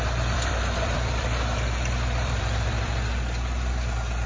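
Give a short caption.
Bulldozer's diesel engine running steadily under work, a deep continuous drone.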